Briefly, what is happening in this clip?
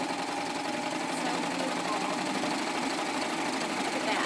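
Serger running steadily at sewing speed, stitching a fabric bias strip through a bias-binding attachment.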